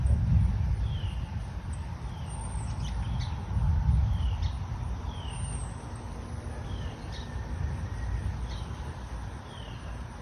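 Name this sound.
wind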